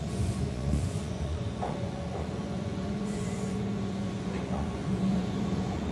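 Keihan 2200 series electric train pulling in alongside the platform, its running noise a steady low hum broken by a few short hisses.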